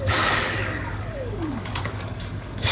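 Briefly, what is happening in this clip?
Handheld stick vacuum switched on in three short bursts: a very brief one.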